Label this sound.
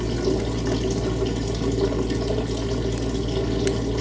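background noise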